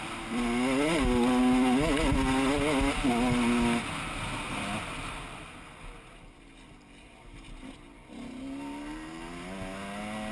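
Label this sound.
motorcycle engine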